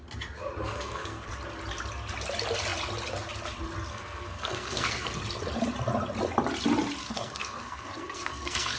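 Tap water running into a bathroom sink, with splashing as shaving lather is rinsed off the face by hand. It swells in a couple of louder splashy stretches.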